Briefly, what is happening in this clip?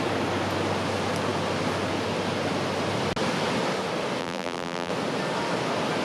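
Rushing water of a mountain waterfall and stream: a steady, even hiss.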